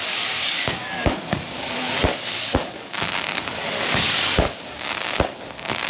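Fireworks tower (castillo) burning: a hiss of spraying fountains and spinning wheels that swells and fades, cut by about a dozen sharp firecracker bangs at uneven intervals.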